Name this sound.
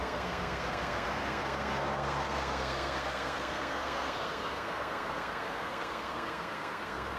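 traffic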